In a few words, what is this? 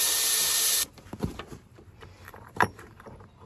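electric ratchet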